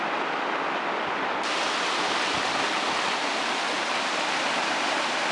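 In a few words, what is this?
waterfall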